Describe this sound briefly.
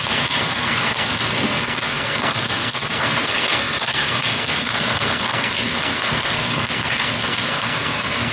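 Beef and mushrooms sizzling steadily in a stainless steel skillet, browning over high heat, with a few sharp clicks and knocks scattered through.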